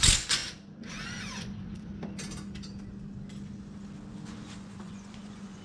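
Power tool run in a few short bursts, spinning out the bolt that holds a ground strap to the engine, followed by a few sharp metal clicks.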